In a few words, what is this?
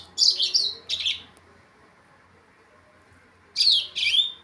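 canary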